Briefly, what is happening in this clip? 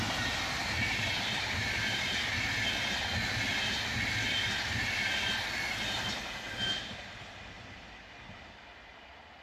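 VR InterCity double-deck electric passenger train passing at speed.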